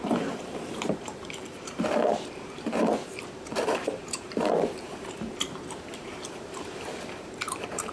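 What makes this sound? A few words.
gum chewing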